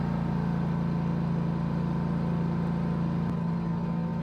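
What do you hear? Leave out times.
Ventrac 4500K compact tractor's Kubota diesel engine running steadily.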